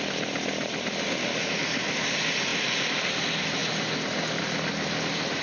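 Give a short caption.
Bell UH-1H Iroquois (Huey) helicopter running on the ground, its turboshaft engine and two-blade main rotor turning at a steady, unchanging pitch and level.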